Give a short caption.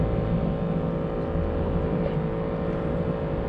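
A boat motor running at a steady, unchanging pitch over water and wind noise.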